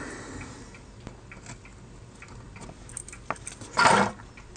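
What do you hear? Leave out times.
Small intermittent clicks, taps and rustles of hands handling a circuit board and copper desoldering wick.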